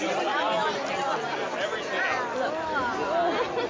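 Speech only: voices talking, with overlapping chatter.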